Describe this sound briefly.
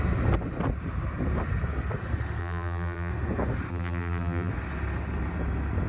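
Diesel earthmoving machinery working, its engine running under load with knocks and clatter of soil and stones.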